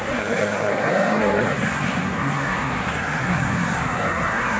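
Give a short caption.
Road traffic on a wet highway: heavy truck engines running under the hiss of tyres on the wet road.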